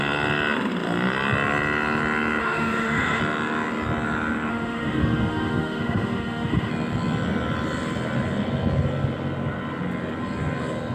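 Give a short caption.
Outboard motor of a small wooden river boat (speed tempel) running under way.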